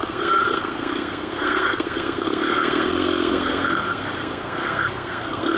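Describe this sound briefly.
Dirt bike engines running and revving on an off-road motocross course, the engine note rising and falling over and over.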